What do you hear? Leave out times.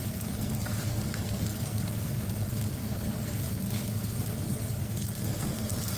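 Egg fried rice sizzling in a frying pan as it is stirred and turned with a nylon turner, with a few light scrapes and taps of the turner on the pan, over a steady low hum.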